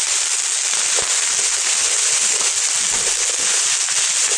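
Chopped zucchini, onion and cabbage sizzling in a tabletop electric pan as they are stirred with a silicone spatula, with one sharp knock about half a second in.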